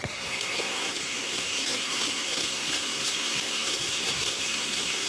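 Electric hand mixer starting up and running steadily, its beaters whisking cream and condensed milk in a plastic jug. The motor whine rises just after the start and then holds steady.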